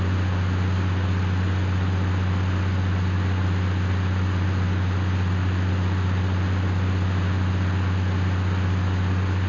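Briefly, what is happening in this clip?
Case IH CVX 150 tractor engine running at a steady, unchanging speed, a deep constant hum.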